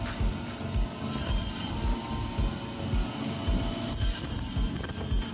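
Electric band-type bone saw running and cutting through fish, with a high-pitched screech each time the blade bites, three times, over a low thump about twice a second.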